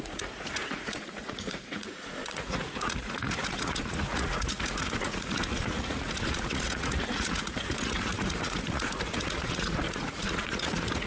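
Mountain bike rattling and knocking over a rough downhill trail, tyres hammering on roots and stones, getting louder about three and a half seconds in.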